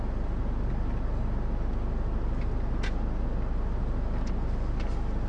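Steady low hum and rumble of a car's idling engine heard inside the cabin, with a few faint light ticks.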